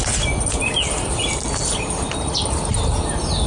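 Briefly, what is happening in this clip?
Small birds chirping in short, scattered calls, with a few sharp clicks over steady low background noise.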